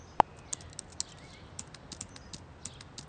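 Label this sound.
keyboard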